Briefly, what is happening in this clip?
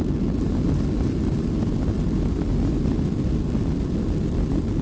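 Boeing 737-800 heard from inside the cabin over the wing as it begins its takeoff roll.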